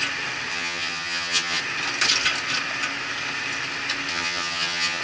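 Steady drone of a Cat Challenger 535B tractor running in the field while pulling a tedder, heard inside the cab. A few sharp clicks and rattles stand out about two seconds in.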